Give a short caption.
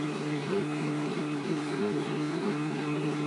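Steady electrical hum from running aquarium equipment, one unchanging buzz with many even overtones.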